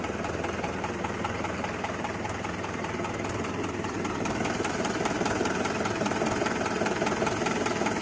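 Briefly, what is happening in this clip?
Small electric gear motor of a DIY toy tractor running steadily as the tractor drives, a dense rapid whirring rattle.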